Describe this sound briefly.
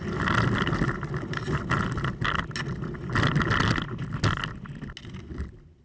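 A kayak's hull pushing through thin ice on a creek.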